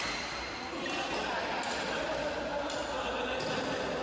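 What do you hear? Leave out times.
Badminton racket strikes on a shuttlecock.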